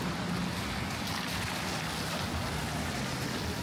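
Steady street ambience in the rain: an even hiss of rain and wet traffic noise with a low background rumble.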